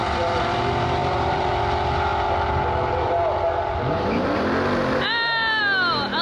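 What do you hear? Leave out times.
Boosted Mercury Marauder V8 launching at full throttle down a drag strip, its engine note stepping down a few times as it shifts up through the gears.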